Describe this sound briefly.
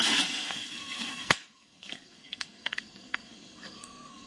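A steady high insect drone, with scattered light clicks and rustles as fallen fruits are picked from the leaf litter and dropped into a plastic basket.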